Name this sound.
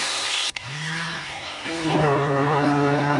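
power tool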